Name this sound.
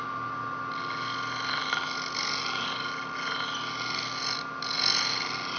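wood lathe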